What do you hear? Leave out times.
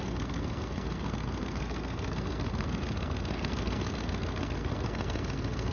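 Hino V8 diesel engine of about 380 hp on a paddy-field tiller tractor, running steadily.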